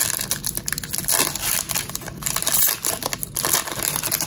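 Crinkly wrapper of a football trading-card hanger pack being torn open and handled, a run of irregular rustles and crackles with several louder crinkles.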